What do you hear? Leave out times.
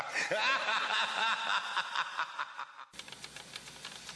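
A maniacal laugh.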